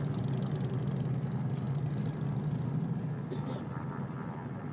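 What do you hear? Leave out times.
Vehicles in a slow procession passing close by.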